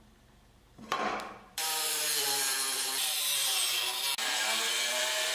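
Angle grinder with a cut-off wheel cutting through the steel body of a circular saw blade: a loud, harsh whine whose pitch sags and recovers as the wheel loads. It starts suddenly about one and a half seconds in and cuts off abruptly near the end, after a short knock about half a second in.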